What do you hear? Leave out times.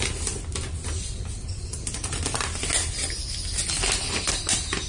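Paper and thin plastic wrap rustling and crinkling as a folded instruction sheet is unwrapped and opened out by hand, with scattered small clicks and knocks.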